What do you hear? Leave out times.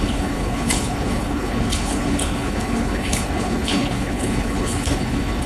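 Wet, squishy sounds of soupy noodles being stirred and lifted with a fork and spoon in a glass bowl, mixed with close-miked chewing, with many small scattered clicks.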